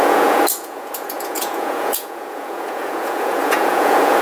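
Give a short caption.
Electric fan running steadily with a faint whine, broken by a few sharp clicks from the Xikar guillotine cigar cutter being worked to clip the cigar's cap. After each of the first clicks the hum sinks and slowly swells back.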